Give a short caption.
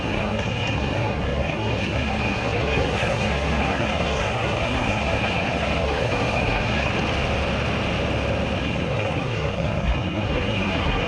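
Tractor and roadside mower running steadily under load: an even, heavy engine drone with a steady high-pitched whine over it.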